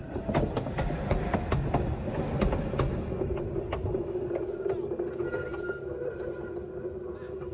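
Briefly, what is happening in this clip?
Electric streetcar running on track.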